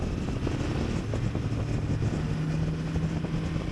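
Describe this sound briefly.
Onboard sound of a Yamaha motorcycle being ridden: its engine note rises and falls again and again as the rider rolls on and off the throttle, over steady wind noise on the microphone.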